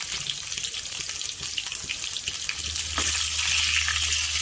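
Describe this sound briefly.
Crushed, unpeeled garlic cloves frying in hot oil, a steady sizzle, as they brown for a tadka.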